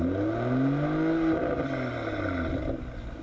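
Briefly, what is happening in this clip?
The BMW M240i's 3.0-litre turbocharged B58 inline-six runs through a Fi Exhaust valved catback and 200-cell downpipes. It revs again and again from idle, first with the exhaust valves closed.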